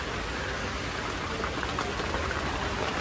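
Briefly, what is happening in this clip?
Steady hiss of rain falling, with a few faint scattered ticks.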